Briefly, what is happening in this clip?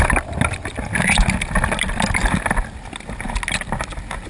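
Muffled knocks and handling noise from a camera submerged underwater.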